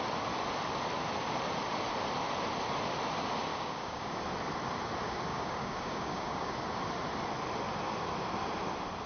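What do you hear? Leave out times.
Mountain waterfall cascading down rock chutes: a steady, loud rush of water. Its level steps up or down suddenly a few times.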